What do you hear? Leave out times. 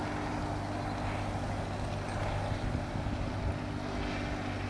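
Speedboat's engine running steadily at speed as the boat passes across the water.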